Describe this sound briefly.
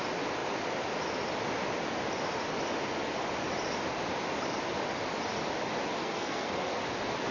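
River rapids: fast water rushing over rocks in a steady, even noise that never lets up.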